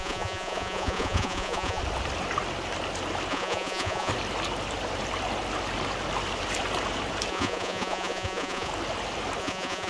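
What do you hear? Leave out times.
River water flowing, a steady rushing, with a few faint clicks over it.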